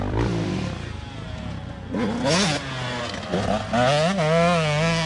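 Motocross dirt bike engine revving up and down as the rider works the throttle through a turn, the pitch rising, falling and wobbling quickly, loudest about four seconds in, over a steady lower engine hum.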